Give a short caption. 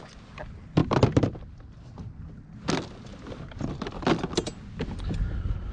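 Irregular clicks, knocks and clatter of fishing gear being handled aboard a plastic kayak, including a folding measuring board being put away.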